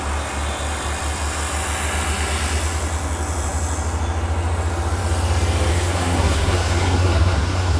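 A steady low rumble with a hiss above it, growing slightly louder toward the end.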